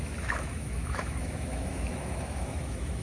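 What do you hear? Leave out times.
Muddy floodwater draining down a partly cleared storm drain, with a steady low rushing rumble and scattered small splashes and clicks as a bare foot stirs the water over the grate.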